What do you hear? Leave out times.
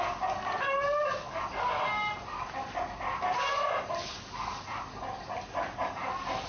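Farmyard chickens calling again and again in short clucks.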